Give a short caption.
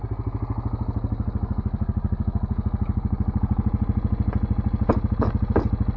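ATV engine idling with an even, rapid pulse, getting louder as it is approached.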